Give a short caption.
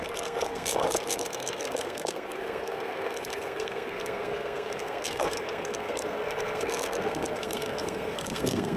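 Xplorer Ambassador electric scooter riding on pavement: a steady tyre hiss and a faint motor whine that wavers slightly with speed, with sharp rattles from the scooter jolting over bumps several times.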